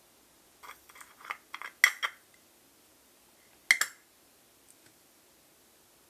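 A quick run of small hard clicks and clinks from nail-art tools and a plastic wheel of tiny studs being handled and set down, then one sharp click about three and a half seconds in and a couple of faint ticks after it.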